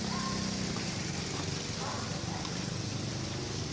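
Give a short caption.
Hot oil sizzling steadily as chips deep-fry in a large aluminium bowl and are turned with metal tongs, over a steady low motor hum.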